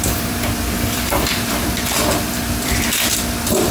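Metal tongs clicking against crab shells and the cast-iron tawa as the roasting crabs are moved, about six separate clicks, the loudest about three seconds in, over a faint steady hum.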